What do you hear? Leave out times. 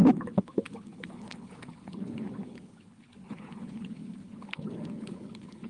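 Muffled underwater noise picked up by a phone held under the sea.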